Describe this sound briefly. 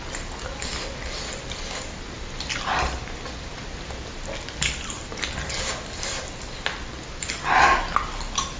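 Close-miked eating sounds from a giant bakso iga, a beef meatball on a rib bone: wet bites, chewing and lip smacks, with light knocks against the plate.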